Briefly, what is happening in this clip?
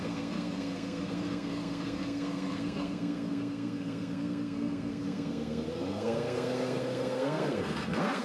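Osella PA9/90 Alfa Romeo race car engine idling steadily.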